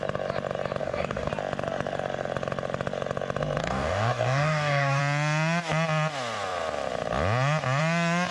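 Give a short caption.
McCulloch Pro Mac 570 two-stroke chainsaw running at a steady high speed, cutting into the base of a standing tree.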